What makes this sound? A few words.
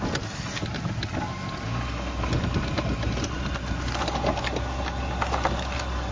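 boat engine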